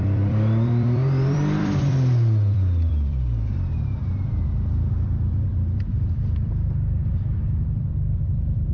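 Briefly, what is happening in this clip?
Single-turbo VQ35DE V6 of a G35 coupe heard from inside the cabin, pulling and easing off several times, its revs climbing and dropping.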